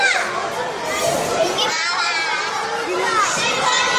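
A crowd of young children chattering and calling out at once, many high voices overlapping.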